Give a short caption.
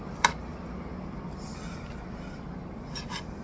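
Small cleaver cutting and scraping plum flesh off the pits on a cutting board.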